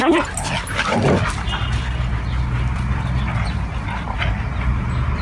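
Huskies at play: a yelp with a falling pitch about half a second in, then a shorter, lower vocal sound just after. After that only a steady low rumble remains in the background.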